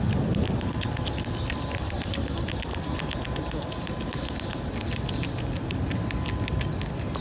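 Eastern grey squirrel chewing dry noodle bits held in its forepaws: a quick, irregular run of crisp crunching clicks that thins out about two-thirds of the way through.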